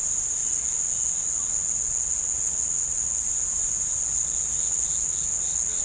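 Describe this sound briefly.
A steady high-pitched insect chorus from the surrounding forest, two shrill constant tones. A few times, short runs of rapid pulsed chirps from another insect cut in and stop again.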